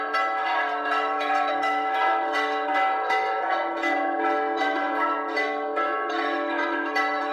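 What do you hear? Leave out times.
A solemn peal of four church bells tuned to B, A-flat, E and D, all ringing together in rapid, overlapping strikes that build into a continuous ringing wash.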